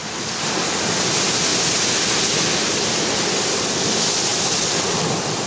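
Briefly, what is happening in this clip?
Sea surf.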